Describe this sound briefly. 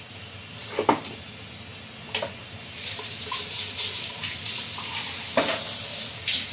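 Pots boiling on a gas hob.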